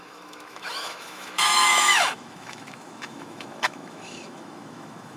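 An electric RC car motor is blipped on the throttle twice: a short whine about half a second in, then a louder, longer one that holds its pitch and winds down. A few light clicks follow.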